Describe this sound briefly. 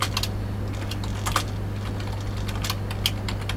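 Computer keyboard keys tapped in short irregular runs, over a steady low hum.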